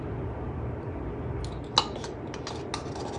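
A few light clicks and taps from handling a baking powder can and a metal measuring spoon, the sharpest about one and a half seconds in, over faint room tone.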